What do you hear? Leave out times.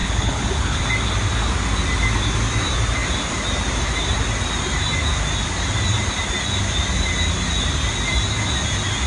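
Night chorus of crickets and other calling insects: a dense, steady chirring at several high pitches at once, over a low rumble.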